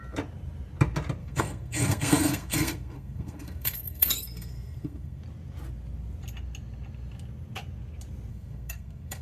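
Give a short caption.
Hand tools clicking and clinking on the transmission crossmember bolt.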